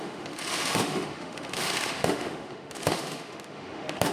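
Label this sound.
fireworks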